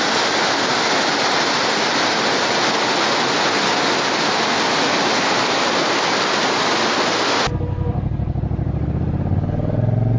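Waterfall in full flow, a steady rush of falling water. About seven and a half seconds in it cuts abruptly to a motorcycle engine running, which rises in pitch as the bike accelerates near the end.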